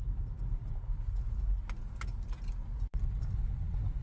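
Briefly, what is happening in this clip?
Road noise heard inside a moving car's cabin: a steady low rumble of engine and tyres, with light clicks and rattles now and then.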